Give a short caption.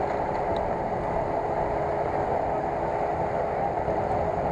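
Off-road vehicle engines running steadily under load, with a constant thin whine, as a Toyota Land Cruiser and a quad bike crawl through flooded marsh.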